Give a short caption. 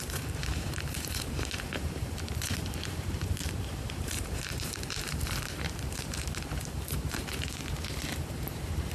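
Foam-bead slime squeezed out of a plastic piping bag onto loose foam beads.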